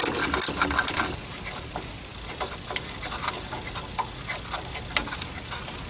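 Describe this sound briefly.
A wrench clicking and clinking on metal in short bursts while the small 8 mm nut holding a generator's voltage regulator is undone. There are quiet stretches between the bursts.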